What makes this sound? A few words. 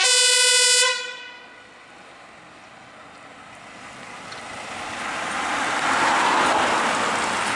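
fire engine siren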